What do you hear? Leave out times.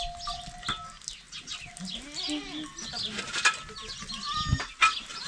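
Goats with bells around their necks, the bells clanking and ringing on and off.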